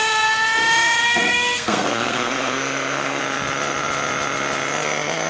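Radio-controlled racing car's motor running at high revs, a high-pitched buzzing whine that rises slightly in pitch. About one and a half seconds in it stops abruptly and a lower, steady drone takes over.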